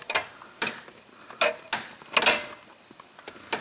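Needle-nose pliers pulling the cut baling wires out of a freshly installed door-hinge spring: sharp metallic clicks and clinks, about half a dozen, irregularly spaced, with a small cluster about two and a half seconds in.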